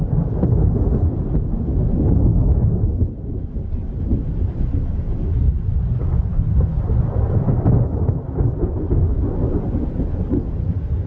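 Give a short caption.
Thunderstorm: a low, continuous rumble of thunder that swells louder several times, with rain.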